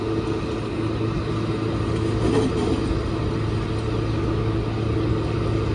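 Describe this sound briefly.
A steady low mechanical drone with a constant hum and a couple of faint steady tones above it, unchanging throughout.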